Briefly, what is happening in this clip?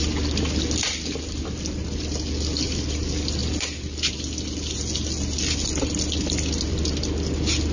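Water trickling and dripping from a homemade watering can, a plastic bottle with holes poked in it, onto sandy soil. A few sharp clicks stand out.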